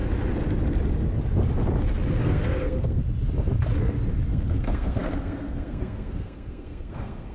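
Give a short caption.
Wind rushing over the camera microphone and tyres rolling fast on a dirt trail as a downhill mountain bike descends, with knocks and rattles from the bike over bumps and landings.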